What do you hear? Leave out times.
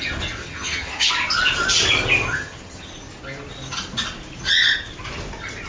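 Caged Senegal parrots giving scattered short squawks and chirps, with flapping and rustling as they jostle.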